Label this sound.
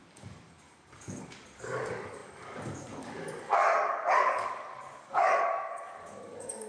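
dog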